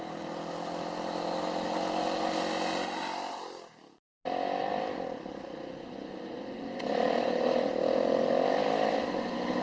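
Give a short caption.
Vintage pre-1985 enduro motorcycles riding along a dirt road toward and past the camera, their engine notes rising and falling. The sound comes as four separate passes, each cut off abruptly.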